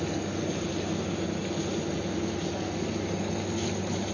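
Steady drone of running machinery, an even noise with a low, unchanging hum underneath.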